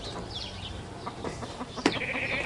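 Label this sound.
call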